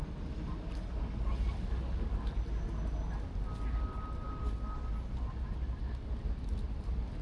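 Outdoor city-street ambience dominated by a steady low rumble of traffic, with a short faint tone about three and a half seconds in.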